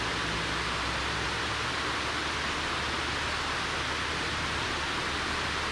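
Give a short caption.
Water pouring over the face of a concrete dam spillway into the pool below: a steady, even rush of falling water.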